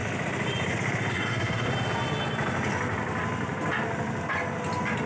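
A motor vehicle engine running, its low rumble swelling about one and a half seconds in and then easing off, with a few short sharp clicks in the second half.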